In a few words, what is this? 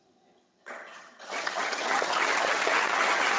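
applause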